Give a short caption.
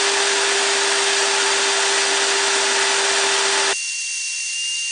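Benchtop bandsaw running and cutting a quarter-inch wood template: a steady machine whine with blade hiss.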